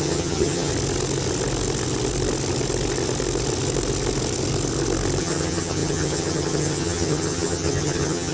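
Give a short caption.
Supermarine Spitfire's V12 piston engine idling on the ground.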